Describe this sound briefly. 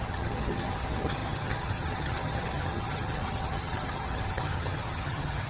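Skewered meat sizzling over charcoal on a tabletop grill, with a few sharp pops, and a steady hum from the grill's battery-powered fan blowing air under the coals.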